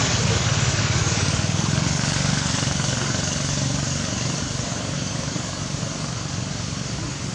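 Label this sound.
engine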